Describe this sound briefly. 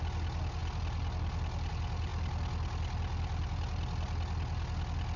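Class 35 Hymek diesel-hydraulic locomotives idling, a steady low engine note from their Maybach engines.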